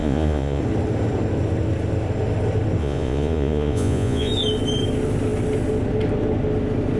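Cabin of a LiAZ-4292.60 city bus on the move: steady drone of the engine and drivetrain, with a steady whine and road noise. A brighter hiss joins about halfway through.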